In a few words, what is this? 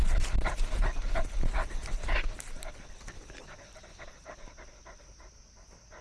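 dog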